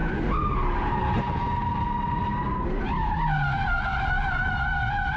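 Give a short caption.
Holden VS Commodore's standard V6 engine revving up and down inside the cabin while the car drifts, with a loud, steady tyre squeal over it that briefly drops in pitch several times.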